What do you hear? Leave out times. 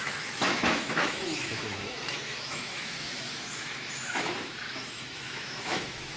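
Electric 1/10-scale RC touring cars racing, their motors whining up and down in pitch as they accelerate and brake, with several sharp knocks scattered through.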